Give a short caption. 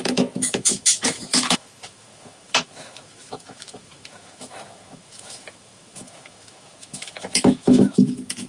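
Close handling noise from small hard objects: bursts of clicks, taps and scraping.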